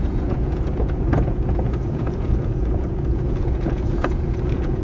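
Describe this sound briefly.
Inside a Ford Explorer driving slowly over a rough, rutted dirt track: a steady low rumble of engine and tyres with the body jolting, and a couple of sharp knocks from the bumps.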